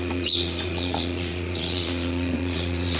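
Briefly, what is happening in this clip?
Small birds chirping busily over a steady low hum.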